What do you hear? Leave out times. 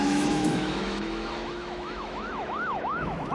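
Car engines revving, with tyres squealing in long wavering screeches.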